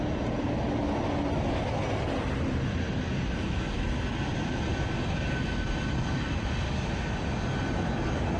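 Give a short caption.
Boeing C-17A Globemaster III's four Pratt & Whitney F117 turbofans running at taxi power.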